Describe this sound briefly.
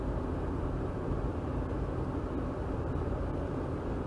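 Steady road and engine noise inside a vehicle's cabin while it cruises at highway speed.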